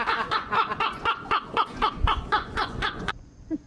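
A person laughing hard in a quick run of 'ha-ha' pulses, about five or six a second, cut off abruptly a little after three seconds in. After the cut, a steady faint high-pitched hum and softer voices.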